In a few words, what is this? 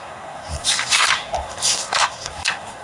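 rustling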